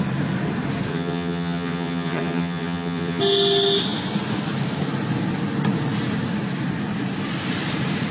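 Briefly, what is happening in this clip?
Steady road and engine noise of a moving vehicle on a mountain road.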